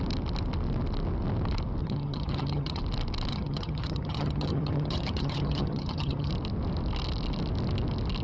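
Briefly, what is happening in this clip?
Loud, steady wind buffeting on the microphone of a camera on a bicycle being ridden along a road, a deep, even rush with no breaks.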